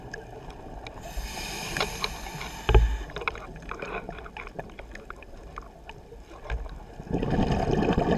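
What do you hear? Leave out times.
A scuba diver breathing through a regulator underwater.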